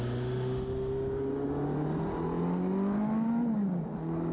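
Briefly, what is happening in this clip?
Motorcycle engine running under way, its pitch climbing as the rider accelerates and falling back as he shifts or eases off through the bends, several times over.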